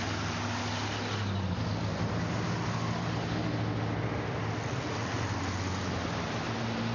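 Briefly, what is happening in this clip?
Street traffic.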